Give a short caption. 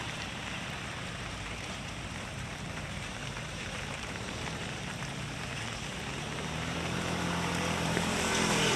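Steady rain on a wet street.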